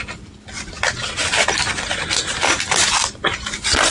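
A small zippered cosmetic bag being opened and its packaged contents handled: a string of short, irregular rustles, scrapes and crackles starting about a second in, the loudest near three and four seconds.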